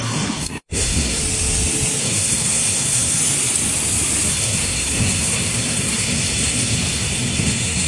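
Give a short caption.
Outdoor crowd ambience.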